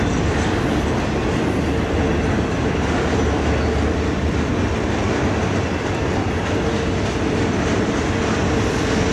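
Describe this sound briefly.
A loaded garbage unit train's container cars roll across a steel truss railway bridge with a steady rumble and wheel clatter.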